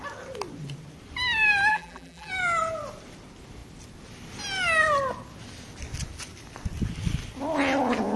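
Stray kittens meowing for food as they are fed a squeeze-tube cat treat. After a faint first call come three loud meows that drop in pitch, at about one, two and four seconds in, then a lower, longer meow near the end.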